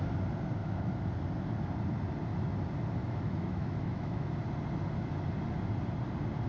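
John Deere S780 combine's engine running while the machine stands still, a steady low rumble.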